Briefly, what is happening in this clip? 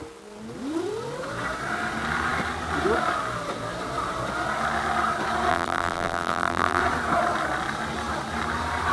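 Electric drive motor of a Puli microcar whining as it pulls away uphill on snow.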